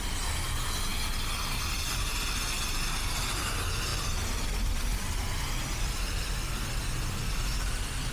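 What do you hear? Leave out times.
Street traffic: a steady low rumble of engines.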